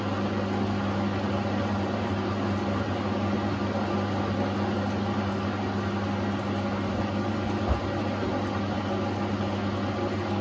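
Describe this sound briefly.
Beko washer-dryer turning wet laundry through soapy water in its drum, water sloshing over a steady low machine hum.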